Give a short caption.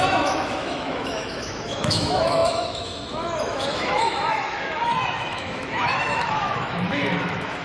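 Basketball game sound in a gym: players and spectators calling out, with a basketball bouncing on the hardwood floor, echoing in the large hall.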